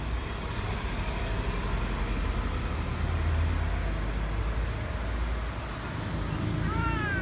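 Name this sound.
traffic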